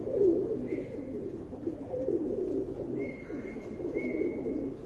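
Domestic pigeons cooing, several birds overlapping in a continuous low murmur, with a few short thin high notes in the second half.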